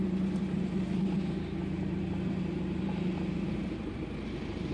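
Diesel car engine running steadily while driving, heard from inside the cabin as a low, even hum.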